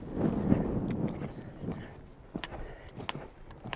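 Horse cantering on a sand arena, its hoofbeats soft and muffled, with a few sharp, irregular clicks in the second half.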